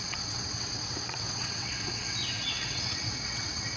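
Steady high-pitched insect chorus, a continuous buzz of crickets or cicadas, with a couple of faint clicks and a brief faint chirp past the middle.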